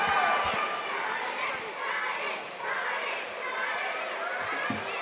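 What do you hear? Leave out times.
Arena crowd cheering and chattering, many voices at once.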